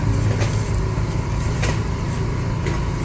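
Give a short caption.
Steady low mechanical hum with a thin steady tone above it, like a running engine or machine, and about six light clicks spread through.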